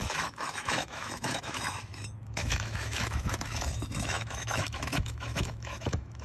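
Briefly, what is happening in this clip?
Steel pry bar scraping and clicking under asphalt shingles as the shingle tabs are pried up, in bursts of gritty scraping and crackling with short pauses between.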